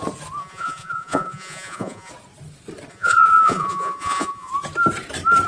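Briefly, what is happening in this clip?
A person whistling a wandering tune with short breaks, over scattered rustling and knocks of paper and card being handled.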